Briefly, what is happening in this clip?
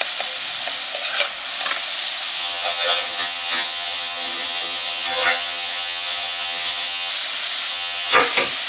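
Pork tenderloin medallions sizzling in butter and oil in a frying pan, with a metal spoon clicking and scraping against the pan as the fat is spooned over them.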